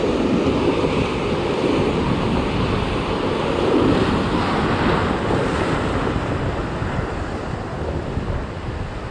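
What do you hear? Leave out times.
Ocean surf breaking and washing in over rocks and sand, with wind buffeting the microphone.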